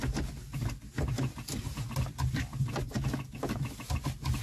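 Irregular light clicks and taps as a hand works the dashboard controls and the push-button start switch.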